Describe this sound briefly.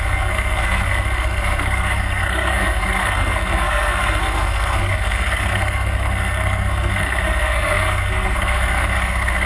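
31 hp Mud Buddy Hyperdrive surface-drive mud motor running steadily at cruising speed, pushing a flat-bottomed aluminium boat through the water.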